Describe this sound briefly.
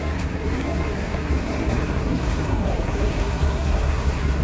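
Street traffic: a city transit bus running close by and cars driving past, a steady low drone with a faint steady hum above it.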